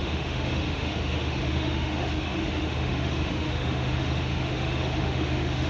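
Fire truck's diesel engine running steadily at idle, a low even drone, over a steady hiss.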